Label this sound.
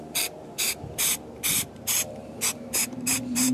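spray can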